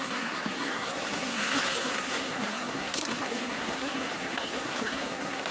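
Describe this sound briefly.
Steady trickle of shallow running water.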